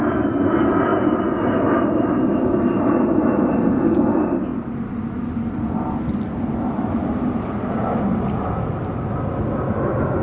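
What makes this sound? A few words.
aircraft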